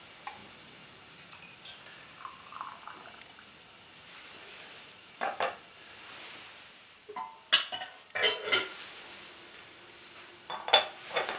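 Metal vessels clinking and knocking as a small iron sake pot and an aluminium sake-warming cup are handled and set down at a hearth. Two knocks about five and a half seconds in, then clusters of clinks around eight to nine seconds and again around ten and a half to eleven and a half seconds in.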